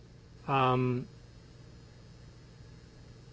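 A man's short drawn-out vocal filler sound, like an "uhh", about half a second in, over a low steady background hum.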